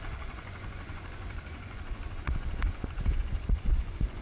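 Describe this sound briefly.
Bike-mounted action camera jolting over a rough road.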